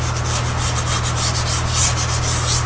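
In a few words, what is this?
paintbrush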